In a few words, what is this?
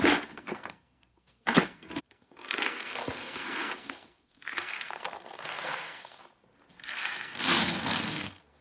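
feed pouring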